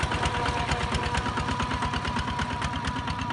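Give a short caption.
Kubota ZT155 single-cylinder diesel engine of a two-wheel walking tractor chugging steadily under load as it pulls a trailer of rice sacks through mud.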